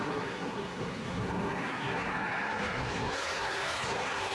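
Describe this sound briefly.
Rally cars, Mitsubishi Lancer Evolutions among them, with turbocharged four-cylinder engines, accelerating through hairpin bends. The engines rev up and drop back with each gear change, over tyre noise.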